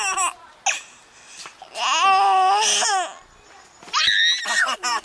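Baby laughing in short giggly fits, with a longer warbling laugh about two seconds in and a loud, shrill squeal near the end.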